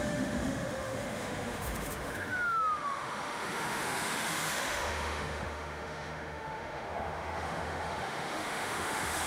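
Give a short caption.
Tatra T3 tram rumbling past close by on its rails.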